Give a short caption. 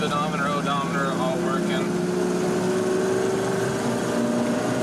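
Land Rover Defender 90's swapped-in 4.0-litre Rover V8 heard from inside the cab while driving.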